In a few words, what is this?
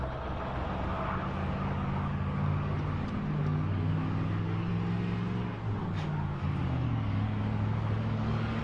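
traffic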